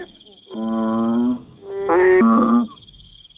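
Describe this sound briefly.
A toad calling.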